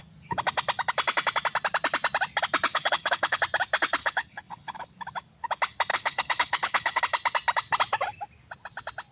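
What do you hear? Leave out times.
Watercock calling.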